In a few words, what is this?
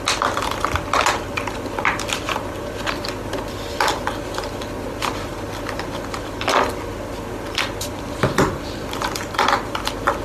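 toy blocks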